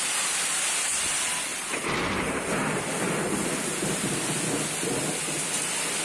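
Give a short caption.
Heavy rain pouring down in a windy storm, a loud, even hiss throughout.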